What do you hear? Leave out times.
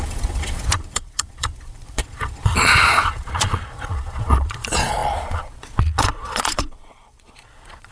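Handling noise from an air rifle with a camera on its scope: scraping and rubbing with many scattered sharp clicks, over a constant low rumble.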